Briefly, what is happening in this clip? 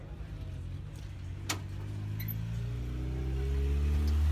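Car engines running at idle with a low rumble.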